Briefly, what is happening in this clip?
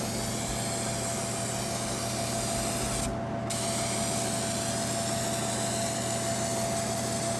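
An aerosol can of 2K clear coat spraying with a steady hiss in long passes, broken by a few brief pauses.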